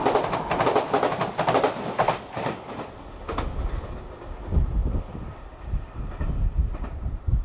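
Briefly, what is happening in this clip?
Seibu 40000 series electric train passing through a station.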